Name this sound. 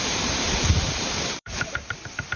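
waterfall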